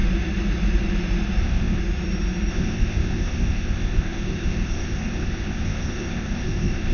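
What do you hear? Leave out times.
Steady cockpit noise of an Airbus A319-115 on approach: an even low rumble and hum.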